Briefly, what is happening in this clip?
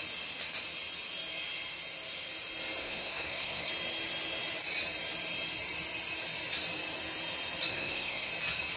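Small toy coaxial RC helicopter's electric motors whining, the pitch rising and falling as the throttle changes.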